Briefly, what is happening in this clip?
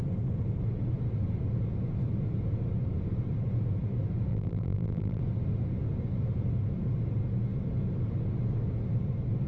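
Steady cabin noise of a Boeing 777-300ER on its approach descent, heard from inside at a window seat by the wing: a deep, even rumble of airflow and the GE90-115B turbofans, with a faint steady whine above it.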